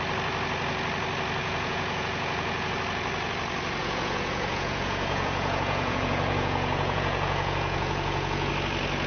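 David Brown 1490 tractor's four-cylinder diesel engine running steadily at idle, slightly louder in the second half, then cutting off abruptly near the end.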